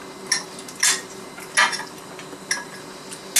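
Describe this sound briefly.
Metal forks clinking and scraping on ceramic dinner plates: a series of sharp separate clinks.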